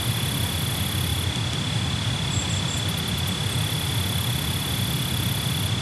Toronto, ON, Canada - Crickets and Susurration
Side of roadway to lighthouse in Tommy Thompson Park. Interesting interplay between the sounds of crickets and the susurration of leaves caused by the wind. A few cyclists ride past, with the first one stopping (squeal of brakes) to light a "cigarette" before continuing.
Golden Horseshoe, Ontario, Canada